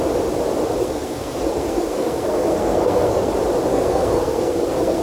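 A steady rushing noise with no distinct tones or beats, slowly growing louder.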